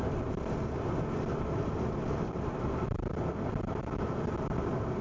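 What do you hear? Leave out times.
Steady road and tyre noise with engine drone from a car moving at highway speed, heard from inside the car.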